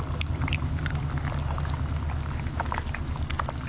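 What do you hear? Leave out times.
Eggs frying in hot oil in a non-stick pan.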